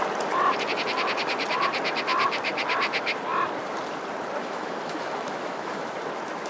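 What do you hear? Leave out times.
Crows calling.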